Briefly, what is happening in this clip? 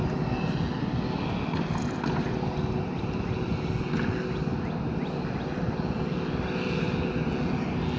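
Steady low rumble of outdoor background noise.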